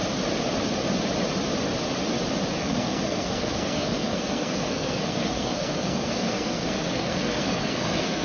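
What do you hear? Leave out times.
Steady rush of water pouring through an open weir sluice gate and churning in the turbulent outflow below.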